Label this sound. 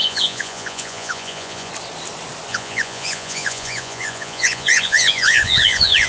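puppy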